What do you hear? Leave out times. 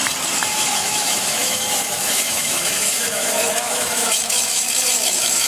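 BMX tyres rolling over wooden ramps, a steady rough hiss, over the murmur of a crowd in the hall.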